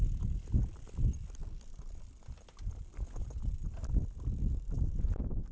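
Mountain bike riding fast over a dirt forest trail: tyre noise on the dirt with an irregular run of knocks and rattles as the bike jolts over bumps and roots. The higher hiss drops away about five seconds in while the knocking goes on.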